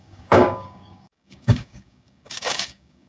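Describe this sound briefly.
Potatoes and an onion set down one after another on a bamboo cutting board.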